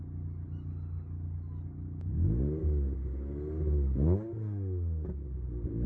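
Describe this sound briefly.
Ford Racing Puma 1.7-litre four-cylinder engine running cold through a Magnex stainless exhaust with 4-2-1 manifold and sports cat, heard at the tailpipe.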